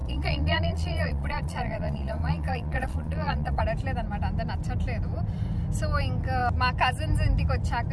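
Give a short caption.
A woman talking continuously over the steady low rumble of a car cabin on the move.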